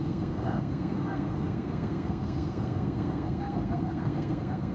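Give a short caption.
Steady cabin noise inside a Boeing 747 on final approach.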